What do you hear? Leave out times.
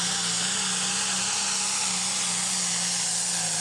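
International pro stock pulling tractor's turbocharged diesel engine running flat out under the load of the sled, with a loud hiss over it. Its note sinks slowly through the pull.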